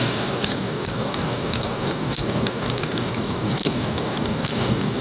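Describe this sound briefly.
Stylus on a tablet screen during handwriting: faint scratching and a few sharp taps.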